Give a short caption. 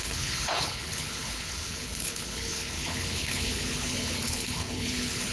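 Manual stick (arc) welding on a steel truck chassis rail: the electrode arc gives a steady hiss and crackle.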